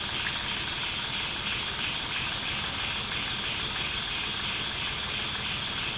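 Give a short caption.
Electric overhead crane with a wire rope hoist running.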